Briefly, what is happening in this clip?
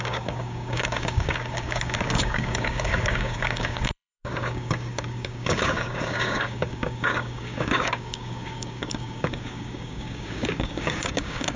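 Handling noise from a plastic toy tram being moved along: scattered clicks, scrapes and crackles over a steady low hum.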